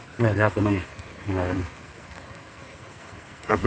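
A man humming "mm" with his mouth full as he savours food: two short hums in the first two seconds and another near the end, over a steady high-pitched hiss.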